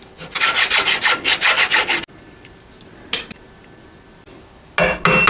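About half a second in, a run of quick back-and-forth rasping strokes of hand work on metal. Near the end, a fast series of sharp knocks with a metallic ring as the new aluminium drive pulley is driven onto the air-compressor motor's shaft.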